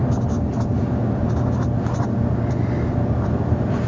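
Felt-tip marker writing on paper in a series of short, scratchy strokes, over a steady low hum.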